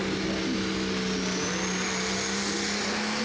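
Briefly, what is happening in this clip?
Limited Pro Stock pulling tractor's turbocharged diesel engine at full throttle under load during a pull, its pitch wavering.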